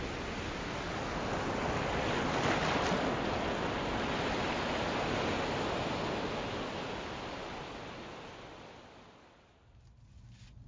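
Pacific surf breaking and washing over shoreline rocks: a steady rush of waves that swells about two to three seconds in, then fades away over the last few seconds, leaving a faint low hum and a few light clicks.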